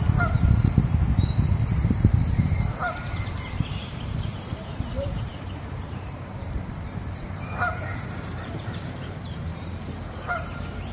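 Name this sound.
goose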